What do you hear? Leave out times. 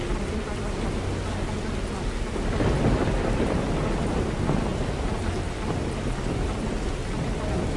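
Steady heavy rain with rolling thunder.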